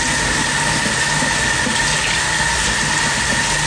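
Kitchen tap running steadily as a knife and hands are rinsed under it, with a faint steady whine under the rush of water.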